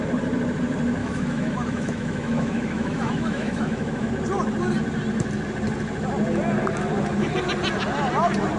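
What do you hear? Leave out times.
Players' voices calling out across a cricket field over a steady mechanical hum.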